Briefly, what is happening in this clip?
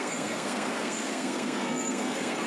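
Roll mesh welding machine for 1.5–3.5 mm wire running: a loud, steady mechanical noise.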